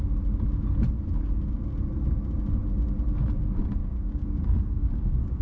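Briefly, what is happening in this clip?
Car driving: steady low rumble of road and engine noise.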